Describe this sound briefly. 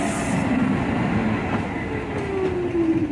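R46 subway train pulling into the station and braking to a stop, its wheels and running gear rumbling.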